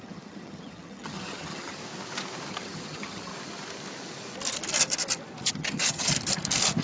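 Paper stencil sheets on a wall rustling and crackling: faint hiss at first, then from a little over halfway through a loud, rough run of crackling and rustling.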